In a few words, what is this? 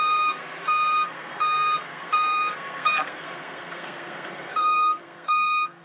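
backup alarm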